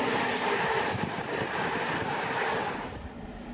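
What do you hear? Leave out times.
Locomotives passing at speed through a station, sounding two-tone horns over the rumble and wheel noise.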